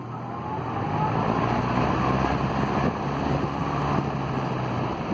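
Restored Emerson Electric 16-inch table fan running: a steady motor hum under the rush of air from the spinning blade. It grows louder about half a second in.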